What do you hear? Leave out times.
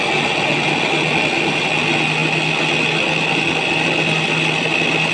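Electric mini food chopper running at full speed, its blades chopping chillies and tomato into a coarse paste, with a steady high motor whine.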